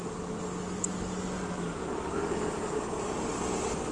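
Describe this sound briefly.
Hero scooter's engine running steadily at low road speed, heard from the rider's seat with road and wind noise.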